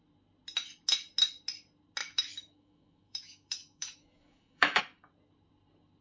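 A metal utensil tapping and scraping against a ceramic bowl, knocking chopped onion out into a clay tajine: sharp clinks in small clusters, then one louder, duller knock about five seconds in.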